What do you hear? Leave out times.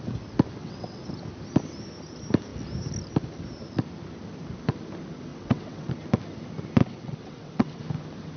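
Basketball being dribbled on an outdoor hard court.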